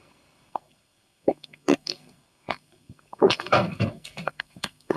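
A person taking a sip of water close to the microphone: after about a second and a half of silence, a string of small clicks and swallowing sounds, busiest around the middle.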